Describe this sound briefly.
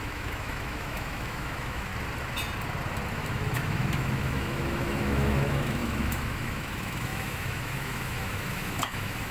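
Steady rumble of motor vehicle engine and traffic noise.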